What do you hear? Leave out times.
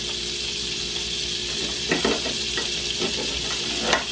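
Butter sizzling as it melts in a hot frying pan, a steady hiss, with a few sharp knocks against the pan.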